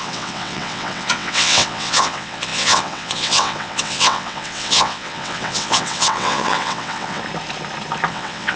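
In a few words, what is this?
knife chopping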